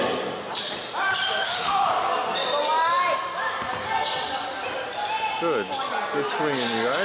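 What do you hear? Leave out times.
Basketball being dribbled on a hardwood gym floor, with sneakers squeaking as players cut and stop, and voices from players and spectators, echoing in the large gym.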